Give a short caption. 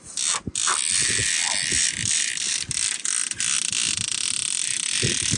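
Fishing reel ratcheting and clicking as line is worked with a walleye on.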